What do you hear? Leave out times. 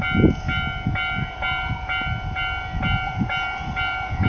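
A level crossing warning bell rings with a rapid pulsing tone.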